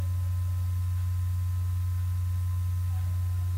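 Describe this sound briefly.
A steady low hum with a faint, thin high whine above it. It is constant background noise in the recording, with no other sound.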